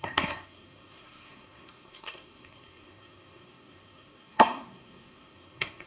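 A metal soup ladle clinking and knocking against a stainless steel stockpot and a plastic funnel while hot vegetable stock is ladled into glass jars, with one loud ringing knock about four and a half seconds in. Near the end comes a short pour of liquid through the funnel.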